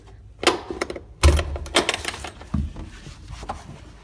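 Seat latches in a Suzuki Carry mini truck cab being released and the seat tipped up. A sharp click comes first, then a louder clack with a thud about one and a half seconds in, followed by a few lighter clicks and knocks.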